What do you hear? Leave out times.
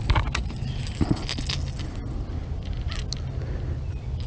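Light metallic clicks and jingles, scattered and irregular, from a Strike King KVD Splash Popper's treble hooks and hardware being handled in the fingers.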